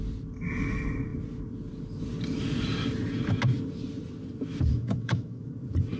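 Inside the cabin of a BMW i3s rolling slowly across paving: a low tyre and road rumble with a steady hum, and about five short, sharp knocks from about three and a half seconds in.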